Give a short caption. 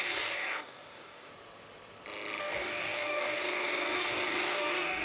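Wood being cut on a running lathe: a turning tool held against the spinning workpiece gives a steady hissing scrape, rounding the piece off.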